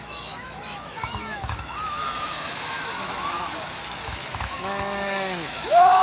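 Fireworks going off with a continuous crackling hiss, under voices shouting and whooping. Near the end a man gives a long whoop that falls in pitch.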